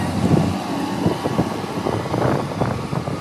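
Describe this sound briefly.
Tata Hitachi Shinrai backhoe loader's diesel engine running under work.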